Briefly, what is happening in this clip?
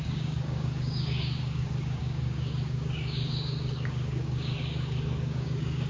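A steady low hum.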